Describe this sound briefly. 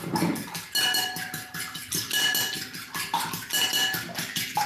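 Fork whisking egg in a ceramic bowl: fast clinking strokes of metal against the bowl, which rings after each hit.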